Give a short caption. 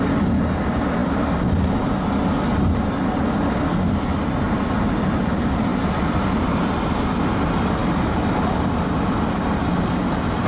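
Steady running rumble of a moving vehicle, heard from on board, with a few faint clicks.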